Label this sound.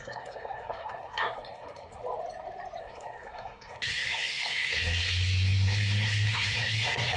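frying food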